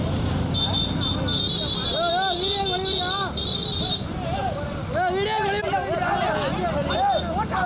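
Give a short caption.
Motorcycle engines running.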